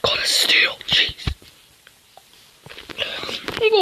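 A person whispering breathily, with short soft knocks from handling the camera and plush toys, and a brief voiced sound gliding in pitch near the end.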